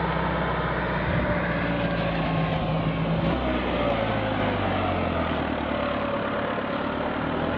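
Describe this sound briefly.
Massey Ferguson 385 tractor's four-cylinder diesel engine straining under a very heavy load as it pulls a trolley full of sugarcane.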